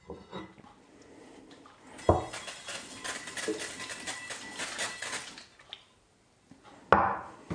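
Aerosol non-stick baking spray hissing onto the plates of a cast iron waffle iron for about three and a half seconds, starting a little past one and a half seconds in. A hard clank of the cast iron plates being handled comes near the end.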